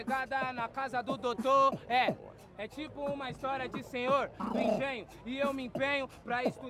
Av. Paulista, São Paulo - MCs Battle in Sao Paulo (Batalha Racional)
Batalha Racional on Avenida Paulista each Friday.
Recorded on 16th of March 2018.
With: Camoes, Koka, 247, Bone, Igao, Coiote, Skol, Neguinao, Kevao, Segunda Vida, Viñao Boladao, Luizinho, Danone, Fume...
Recorded by a MS Setup Schoeps CCM41+CCM8 on a cinela suspension/windscreen.
Recorder Sound Devices 633